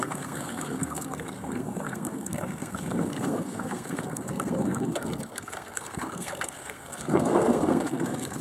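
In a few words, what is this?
water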